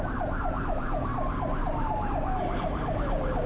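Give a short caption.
Fire engine sirens heard from inside the cab over the engine.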